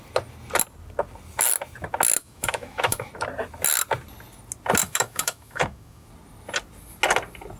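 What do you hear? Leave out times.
Socket ratchet clicking as screws are turned in.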